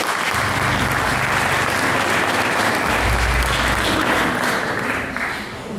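Audience applauding. The clapping starts at once, holds for about five seconds, then dies away.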